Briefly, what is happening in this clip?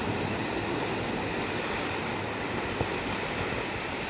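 Surf washing onto a beach: a steady rush of waves that swells and eases.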